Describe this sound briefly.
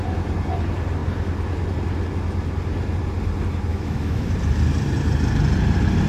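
Road traffic moving off after a railway level crossing reopens.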